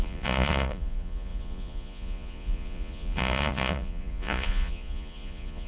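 A shop door being opened and shut: short rattling bursts, one about half a second in and two more near the middle.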